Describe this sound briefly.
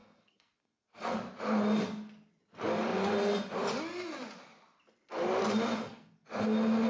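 Russell Hobbs 13891 200 W stick hand blender pureeing cooked cabbage in a glass bowl.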